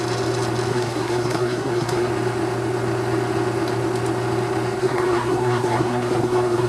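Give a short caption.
Benchtop drill press motor starting up and running steadily with an even hum while the bit drills part way into metal hinge holes through a self-centering guide sleeve; a brighter cutting hiss rises over the hum a few times.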